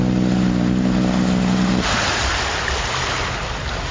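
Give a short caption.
Racing jet ski engines on open sea under a rush of wind on the microphone and water spray.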